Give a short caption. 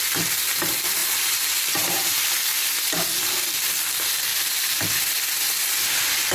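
Clam meat frying in oil with onion and carrot in a frying pan: a steady sizzling hiss, with a metal spoon stirring and knocking against the pan several times.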